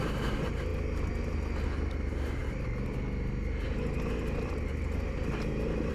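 Adventure motorcycle engine running steadily while the bike rides along a gravel track, a constant low engine drone under a layer of road and wind noise.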